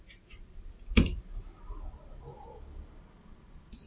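Small clicks and taps of a precision screwdriver working on a Samsung Galaxy A51's screws, with one sharp, louder click about a second in and a few fainter ticks after.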